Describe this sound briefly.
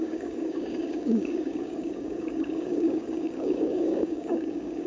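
Steady low motor hum recorded underwater, with a faint high whine and a few soft clicks.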